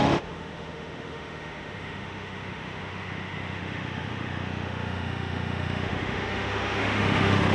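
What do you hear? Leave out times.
Insects chirping.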